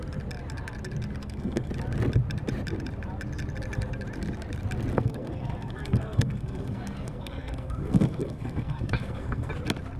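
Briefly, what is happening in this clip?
Indistinct voices of people talking nearby. Among them are scattered sharp knocks and clinks from a knife cutting sourdough rye bread on a wooden board and a spoon stirring in a glass jar.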